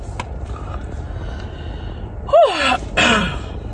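A woman lets out a loud sigh about two and a half seconds in, its pitch sliding down, followed at once by a breathy falling exhale, the sound of someone full after a big meal.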